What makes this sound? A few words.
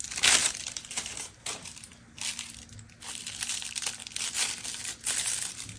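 packaging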